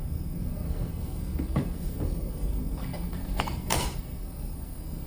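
Round chisel bit being fitted into the chuck of an Oshima K3CN26 rotary hammer, with the tool not running: a few light clicks and knocks of metal and plastic handling, the sharpest click about four seconds in as the bit is pushed home. A steady low rumble lies under it all.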